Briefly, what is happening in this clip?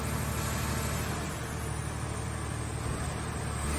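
Portable car scrap baler's hydraulic power unit running steadily with a low hum and hiss.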